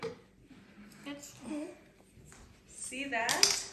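Indistinct, low voices, then a louder, higher-pitched voice about three seconds in. There is a short light click near the start.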